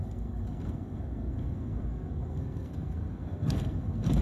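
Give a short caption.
Car driving slowly, heard from inside the cabin: a steady low rumble of engine and tyres, broken by a few sharp knocks.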